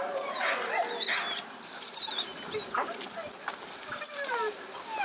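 Several young harnessed draught dogs whining and giving short yelps, with high wavering, gliding whines from more than one dog, the eager sound of a team waiting to be let go.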